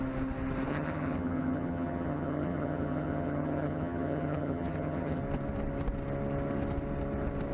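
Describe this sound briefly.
Turbocharged Honda B16 four-cylinder engine heard from inside the car.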